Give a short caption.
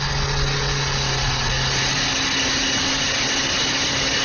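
Turbocharged Toyota Avanza driving at speed, heard from inside the cabin: a steady engine drone under loud road and wind noise, with the engine note stepping in pitch a few times.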